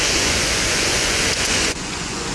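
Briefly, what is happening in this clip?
Lower Düden Falls plunging off the cliff into the sea.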